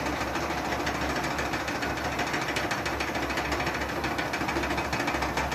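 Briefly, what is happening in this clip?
Several small electric wool-spinning machines running together: a steady motor hum with a fast, even rattle.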